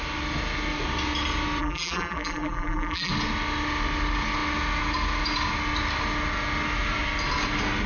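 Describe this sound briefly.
Workshop machinery in a diesel fuel-pump shop humming steadily, with scattered sharp metallic clicks and knocks from tools being handled.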